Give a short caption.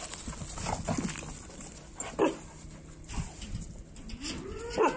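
Dogs barking: two short, loud barks.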